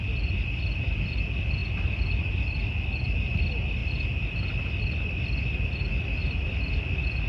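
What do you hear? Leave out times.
A steady chorus of night crickets: a continuous high trill with a faint quick pulsing above it, over a low steady rumble.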